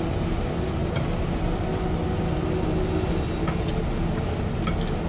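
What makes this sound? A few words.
frying oil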